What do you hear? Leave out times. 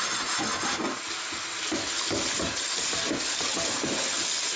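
A metal mesh scouring pad scrubbing rust off a cast-iron skillet in a stainless steel sink, rapid rasping strokes back and forth.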